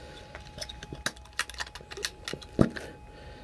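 Clear hard-plastic action-camera case and camera handled in the hands: a run of short sharp plastic clicks and clacks, with the sharpest one near the end.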